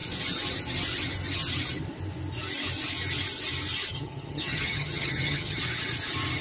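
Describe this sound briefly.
Bench grinder wheel grinding a steel dagger blade made from an old file: a loud high hiss of steel on the stone, broken by about six short gaps as the blade is lifted off and set back on the wheel, over the low hum of the grinder.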